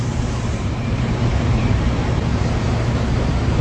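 Steady background noise: a low hum under an even hiss, with no distinct event.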